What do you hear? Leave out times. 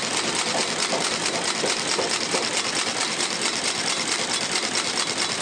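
Outsole stitching machine sewing through a boot's sole and welt.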